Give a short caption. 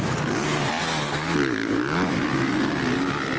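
Motocross bike engines revving on the track, their pitch rising and falling again and again as the riders accelerate, shift and back off, with more than one engine heard at once.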